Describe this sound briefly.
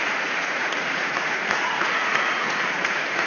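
Concert audience applauding loudly right after the final chord.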